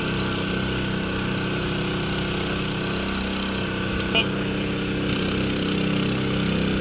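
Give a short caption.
Steady motor hum of electrofishing equipment, cutting out and coming back in several times. There are a few short knocks and splashes in the water.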